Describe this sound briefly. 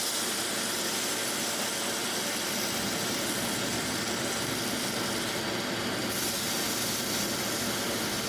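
Lamb chops searing in hot olive oil in a nonstick skillet: a steady, dense sizzle that swells brighter a couple of times as the chops are turned onto fresh sides.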